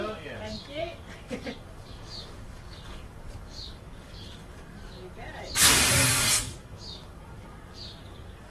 Scarborough - Scarborough North Bay Railway
Train ride from Scalby Mills Station to Peasholm Station ... lavalier mics clipped to baseball cap ...
Scarborough, UK, 10 July 2016, 10:30